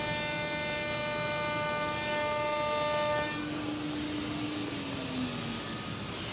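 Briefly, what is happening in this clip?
CNC router spindle of a WoodMaster WM-1325RBS running with a steady high whine over cutting and dust-extraction noise while it machines wood panels.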